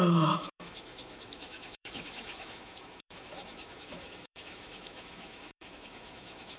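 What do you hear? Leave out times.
Colored pencil shading on paper: faint, continuous scratchy strokes.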